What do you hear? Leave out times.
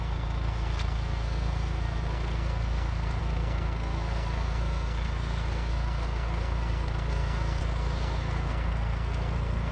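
Massey Ferguson 148's 2.5-litre three-cylinder diesel engine running steadily under load while pulling a two-furrow mounted plough.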